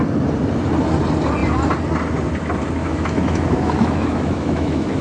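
Cat hydraulic excavator's diesel engine running steadily under load, with rocks clattering and scraping as the bucket works a pile of gravel.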